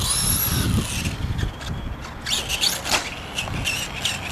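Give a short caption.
High-pitched whine of a radio-controlled car's brushless electric motor (6900 kV, Mamba Max system), rising and falling in pitch again and again as the car accelerates and slows.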